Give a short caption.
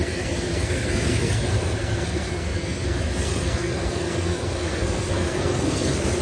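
A freight train passing close by.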